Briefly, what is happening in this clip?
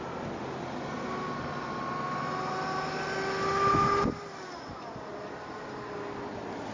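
A bull elk bugling during the rut.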